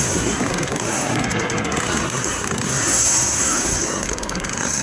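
Spinning reel being wound steadily while playing a hooked fish, under a constant wash of wind and sea-water noise.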